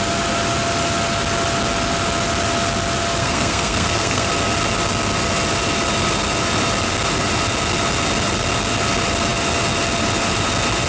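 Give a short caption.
Turbine helicopter in flight, heard from inside its cabin: a steady rush of rotor and air noise with a constant high turbine whine in two tones.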